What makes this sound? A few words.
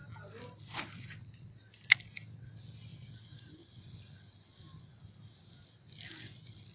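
footsteps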